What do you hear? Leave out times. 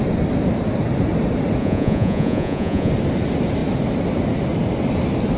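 Steady rushing noise of wind and lapping waves on choppy open water.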